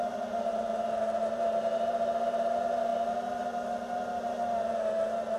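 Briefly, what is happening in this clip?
An FPV drone's electric motors and propellers whine steadily, the pitch wavering slightly up and down.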